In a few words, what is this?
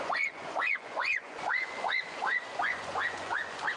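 bird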